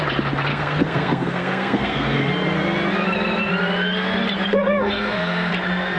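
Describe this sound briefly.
Citroen C3 R5 rally car's turbocharged four-cylinder engine driven hard, heard from inside the cabin.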